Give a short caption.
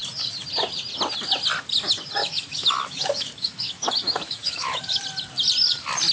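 Free-range village hen (ayam kampung) clucking now and then while her chicks peep almost without a break, high and rapid, with light scratching in dry leaves.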